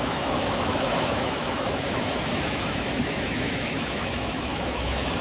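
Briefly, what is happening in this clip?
Sea surf breaking and washing over rocks and sand: a steady rush of broken waves and foam that swells louder a few times as bigger waves come in.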